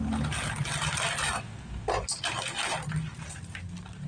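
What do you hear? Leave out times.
Plastic instant-noodle packet crinkling as the dry noodle block inside is crushed and broken up by hand, with a few sharp cracks.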